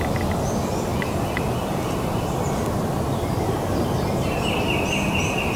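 A wild turkey gobbles once near the end, a rapid rattling call lasting about a second and a half, over a steady outdoor background rush with small birds chirping faintly.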